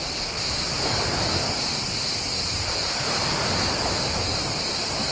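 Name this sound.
sea waves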